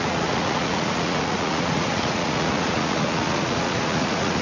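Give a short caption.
Whitewater of Oceana, a steep bedrock slide rapid on the Tallulah River, rushing steadily.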